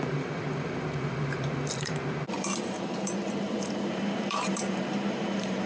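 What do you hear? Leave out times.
Kitchen handling sounds over a steady low room hum: scattered light clicks and two sharp clinks.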